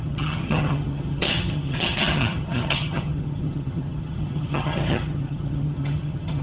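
Handling noise from tightening the bottom screws of a TV wall-mount bracket: soft rustles and a cluster of about four sharp clicks and knocks between one and three seconds in, over a steady low hum.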